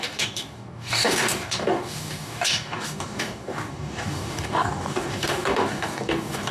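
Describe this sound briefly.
A shovel scraping up rubble and dirt from the floor, with rocks and broken debris clinking and clattering as they go into a plastic bucket.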